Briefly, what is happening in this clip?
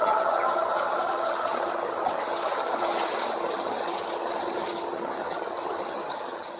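Insects trilling steadily at a high pitch, with a fainter mid-pitched noise beneath.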